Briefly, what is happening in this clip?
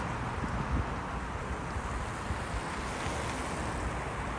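City street traffic.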